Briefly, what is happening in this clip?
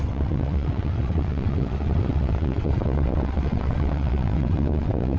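Universal 18-inch wall fan running.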